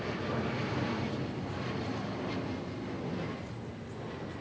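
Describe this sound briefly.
Loud, steady rumble of a passing vehicle, with a faint high whine running through it.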